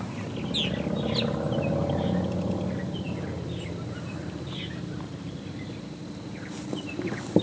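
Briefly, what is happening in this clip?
Purple martins calling: scattered short, high, falling chirps throughout.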